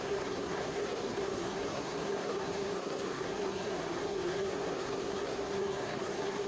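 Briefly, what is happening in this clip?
Jiangdong 8 hp single-cylinder diesel engine running steadily, belt-driving a coffee grinding mill as it processes dry coffee beans.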